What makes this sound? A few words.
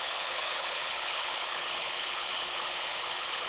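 CNC router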